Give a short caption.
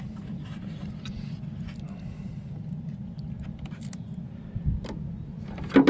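Portable jump starter's spring-loaded battery clamps being handled and clipped onto a car battery terminal.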